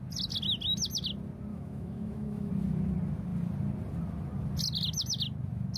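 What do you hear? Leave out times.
Yellow-fronted canary (Mozambique canary) singing.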